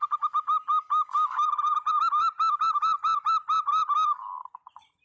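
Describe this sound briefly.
Zebra dove (perkutut) lure call: phrases of rapid trilled cooing.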